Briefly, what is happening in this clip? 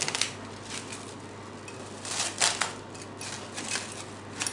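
Clear plastic cling film crinkling and crackling as hands press and smooth it into the inside of a stainless steel bowl, in irregular bursts.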